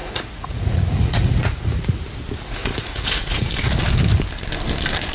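A Topps Chrome foil card-pack wrapper is torn open and crinkled by hand. A few sharp crinkles come first, then a denser run of crackling tearing from about three seconds in.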